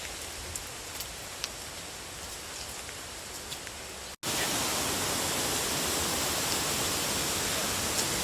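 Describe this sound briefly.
Steady rushing noise of flowing water, like a stream.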